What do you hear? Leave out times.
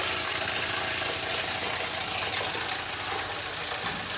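Plastic granulator with a scissor-cut rotor and a 7.5 hp electric motor running steadily.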